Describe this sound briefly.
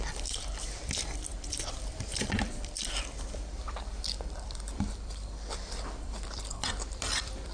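Close-up eating sounds of chilli chicken chowmein: wet chewing and slurping of noodles, with many sharp, irregular clicks throughout.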